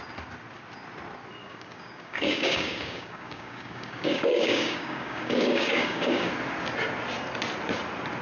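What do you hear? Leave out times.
Border collie puppy moving about on a hardwood floor around a plastic cup, with scattered sharp taps and knocks.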